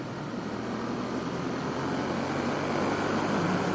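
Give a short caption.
Ducati Monster's V-twin engine on its stock exhaust running at highway speed, mixed with wind rushing over a helmet-mounted microphone.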